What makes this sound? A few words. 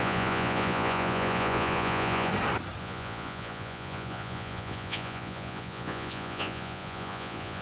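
hiss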